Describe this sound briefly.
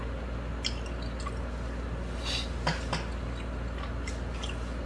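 A man chewing a mouthful of hamburger: faint, scattered wet clicks and smacks of eating over a steady low hum in the room.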